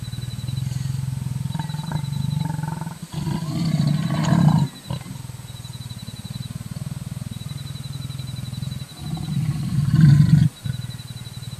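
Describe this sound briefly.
A male leopard growls continuously in low, rough tones at its reflection in a mirror.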